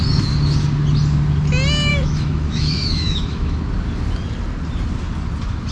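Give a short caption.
Tortoiseshell stray cat meowing now and then while being petted: short meows that rise and fall in pitch, about seven of them.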